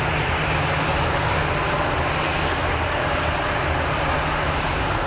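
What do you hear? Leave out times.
Jet engine noise from an Airbus A321neo's Pratt & Whitney PW1100G geared turbofans as the airliner moves on the runway.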